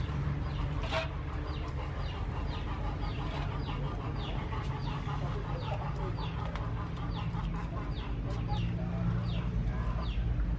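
A small bird chirping over and over, short falling chirps about two a second, over a steady low rumble, with one sharp click early on.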